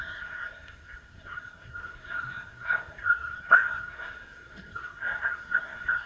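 Excited flyball dogs barking and yelping, many high-pitched calls overlapping, with one loud yelp about three and a half seconds in.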